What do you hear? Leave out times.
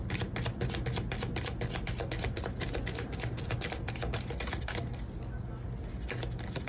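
A deck of oracle cards being shuffled by hand.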